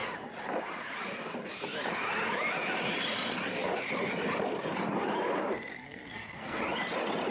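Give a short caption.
Losi LMT radio-controlled monster trucks racing, their electric motors whining up and down in pitch as the drivers work the throttle.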